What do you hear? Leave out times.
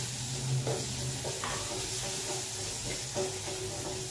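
Onion-tomato masala with ground spices frying in oil in a metal kadai, sizzling steadily as a metal spatula stirs and scrapes it, with sharp clicks of the spatula against the pan.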